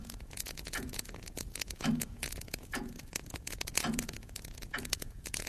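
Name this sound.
ticking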